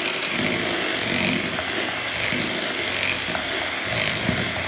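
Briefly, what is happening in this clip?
Electric hand mixer running, its beaters whipping through boiled, mashed sweet potato in a ceramic bowl.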